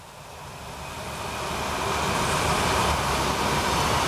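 Freight train of tank cars rolling past, a steady rumble of the wagons that builds over the first two or three seconds and then holds.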